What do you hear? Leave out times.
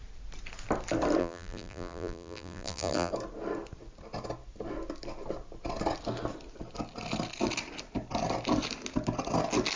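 Large dressmaker's shears cutting through knit jersey fabric on a wooden table: a long run of short, irregular snips and blade scrapes, with a few sharper clicks.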